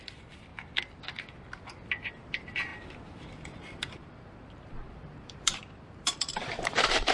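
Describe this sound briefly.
Scattered light clicks and rattles of cables being handled and pushed through the underside of a trailer floor.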